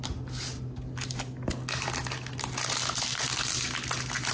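Trading-card pack wrapper being handled, then torn open and crinkled from about two seconds in, with a few sharp clicks of handling before it and a steady low hum under it.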